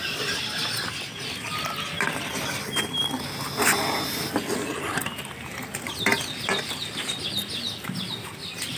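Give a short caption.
Small birds chirping repeatedly around an outdoor yard. A few sharp clicks cut through.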